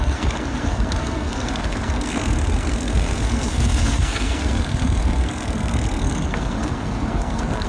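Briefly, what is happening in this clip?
Wind buffeting the microphone of a phone carried on a moving bicycle, a constant low rumble, with faint road noise under it.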